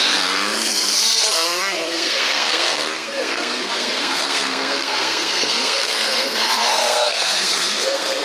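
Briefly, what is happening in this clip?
Motocross bike engines revving, the pitch sweeping up and down repeatedly as riders accelerate and shift past on the dirt track.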